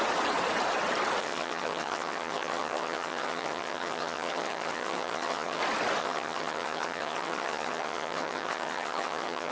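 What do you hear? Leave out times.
Stream water rushing steadily over rocks.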